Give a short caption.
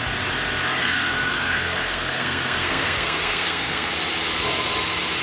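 Tormach PCNC 1100 CNC mill machining an aluminium plate with a small cutter.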